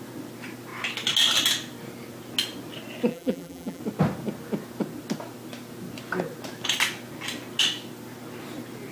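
Small plastic baby rattle being shaken and knocked about: a few short bursts of rattling and scattered clicks, the loudest about a second in.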